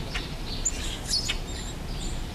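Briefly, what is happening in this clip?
Backyard songbirds chirping: short, high calls scattered throughout.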